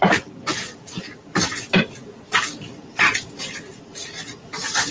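Gloved hands working chicken breast in cornstarch: a series of short, irregular rustling and crinkling bursts from the plastic glove and the powder, about one or two a second.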